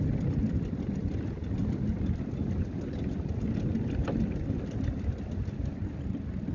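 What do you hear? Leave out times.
Bicycles rolling along a wooden plank boardwalk: a steady rumble of tyres on the boards with scattered light clicks and rattles.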